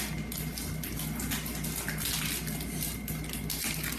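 Foil Pokémon booster-pack wrappers crinkling and rustling in a quick run of small crackles as they are torn and cut open by hand.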